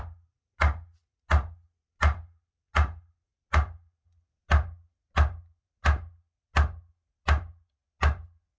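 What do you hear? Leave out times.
A short length of wood used as a mallet knocking on the tops of forked wooden stakes, driving them into a packed dirt floor.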